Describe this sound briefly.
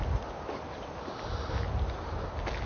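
Footsteps on a gravel path, with wind buffeting the microphone.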